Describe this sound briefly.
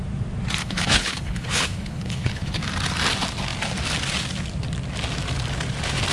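Handling noises of parts being fitted and unpacked: scattered clicks and knocks of plastic and metal, a cardboard box slit open and its packing paper rustling, over a steady low hum.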